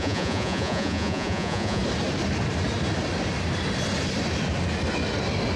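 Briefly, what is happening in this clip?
Freight train rolling past: a steady rumble of steel wheels on rail.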